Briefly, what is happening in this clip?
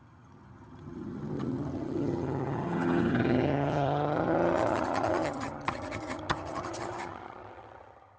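Car engine accelerating hard, its pitch climbing as it grows louder.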